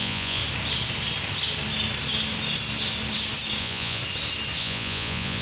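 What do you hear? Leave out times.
Outdoor night ambience: many short, high chirps from insects repeating without a break.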